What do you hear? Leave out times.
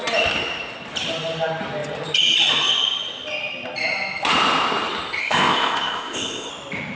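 A badminton doubles rally in a large echoing hall: sharp cracks of rackets striking the shuttlecock, a few louder smashes, with players' voices and shouts throughout.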